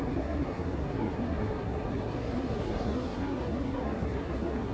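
Steady low rumble of ambient noise in a large, hard-surfaced indoor hall.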